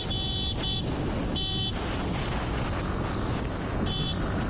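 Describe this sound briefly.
Yamaha sport motorcycle cruising at highway speed, about 80–95 km/h, with steady engine and road noise and wind rushing over the microphone.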